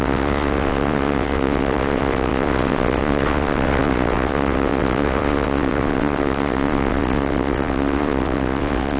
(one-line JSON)
{"title": "The Squaire, Frankfurt (Main) Flughafen - airport train station, hall ambience", "date": "2021-12-23 12:15:00", "description": "place revisited\n(Sony PCM D50, Primo EM172)", "latitude": "50.05", "longitude": "8.57", "altitude": "114", "timezone": "Europe/Berlin"}